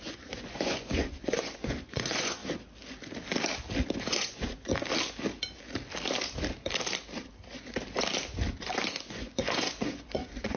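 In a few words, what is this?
slime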